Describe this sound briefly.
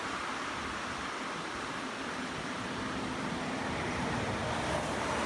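Steady rush of a rain-swollen river, with road traffic passing.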